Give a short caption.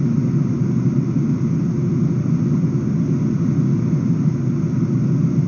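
Brooks River's fast water rushing over shallow rocks: a loud, low, even rush with no change.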